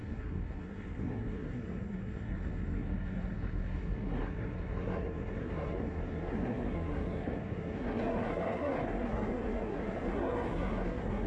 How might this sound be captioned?
Dark Scape Temple